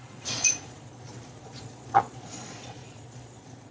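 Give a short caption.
Hand-mixing a salad of shredded vegetables in a glass bowl against a quiet room hum.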